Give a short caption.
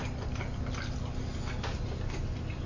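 Eating at the table: chewing and sipping, with chopsticks lightly clicking against ceramic bowls several times, over a steady low hum.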